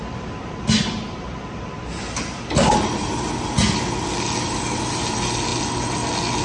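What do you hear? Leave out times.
Tormach AF50 autofeed bandsaw running its automatic cycle.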